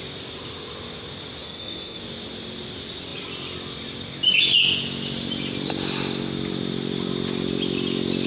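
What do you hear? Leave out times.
Steady high-pitched chorus of insects in tropical bamboo.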